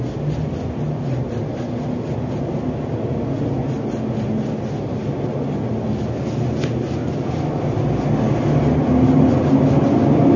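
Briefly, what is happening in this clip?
Wax crayon rubbing back and forth on paper in a run of quick scratchy strokes.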